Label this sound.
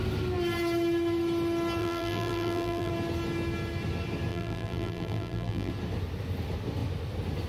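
train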